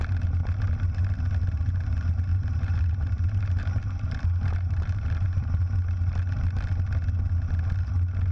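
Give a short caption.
Steady low rumble of wind buffeting a camera microphone on a mountain bike descending a gravel track, with a faint rattle of tyres and bike over loose stones.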